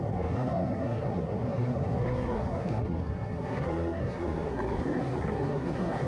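Airbus A320-family jet airliner passing low on final approach, landing gear down: steady jet engine noise with a thin high whine that slowly falls in pitch as it goes by.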